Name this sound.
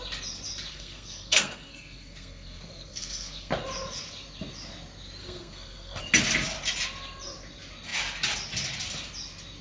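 footsteps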